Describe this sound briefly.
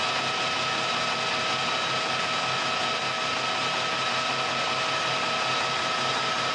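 Metal lathe running with a steady gear whine while a homebrew high-speed steel tool takes a turning cut along a metal bar, peeling off curling swarf.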